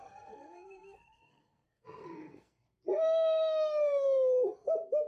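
A man howling in a loud, high voice: a wavering cry that climbs at first, then a long held note that slides slowly down and breaks into a few short yelps near the end.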